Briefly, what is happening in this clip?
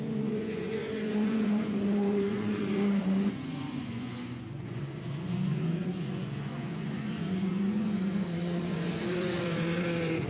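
Autocross cars racing on a dirt track, their engines repeatedly revving up and dropping back as they accelerate and brake around the circuit.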